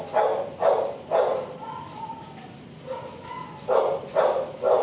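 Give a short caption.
Dogs barking in a shelter's kennels.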